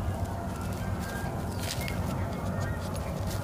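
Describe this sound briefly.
A Borador puppy noses and paws at a concrete gutter drain outlet, giving faint scattered clicks and scratches over a steady low hum. A few short, faint high chirps come through now and then.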